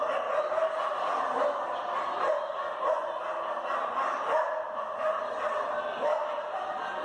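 A dog barking over and over, short barks repeating roughly once or twice a second.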